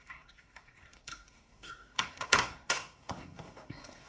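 Clinks and knocks of a metal watercolour palette tin being moved aside and set down, with a few brief metallic rings. The loudest knocks come about halfway through.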